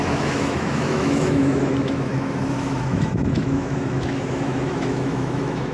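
Vehicle engine running steadily with a low drone, and a brief knock about three seconds in.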